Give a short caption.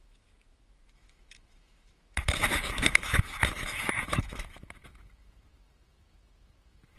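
Three bursts of close rustling and scraping handling noise as the camera and the compound bow are moved about.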